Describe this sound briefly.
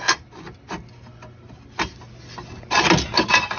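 Metal jack stand being handled: its locking pin and small chain clink, rub and scrape in irregular knocks.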